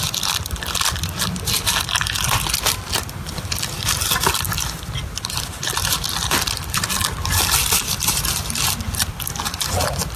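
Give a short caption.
Thin white paper wrapper crinkling and rustling as it is unfolded and crumpled by hand, with a few sharper crackles along the way.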